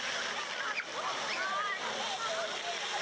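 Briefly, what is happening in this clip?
Water jets of a splash-pad fountain spraying steadily, with children shouting and squealing as they play in the spray.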